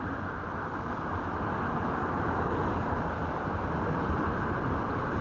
Sound effects > Vehicles
cars passing by near2
Busy traffic nearby on a wet highway road. Recorded in an urban setting in a near-zero temperature, using the default device microphone of a Samsung Galaxy S20+.
car, cars, road, traffic